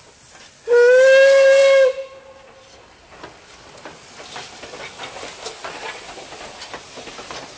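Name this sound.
steam train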